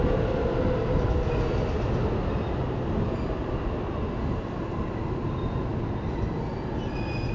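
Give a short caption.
Electric commuter train running on rails.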